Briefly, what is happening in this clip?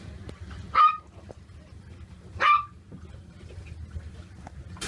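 Young puppies yipping.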